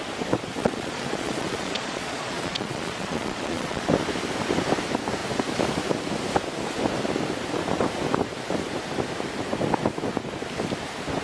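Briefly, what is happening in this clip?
Wind buffeting the microphone in irregular gusts over the steady wash of surf breaking on the beach.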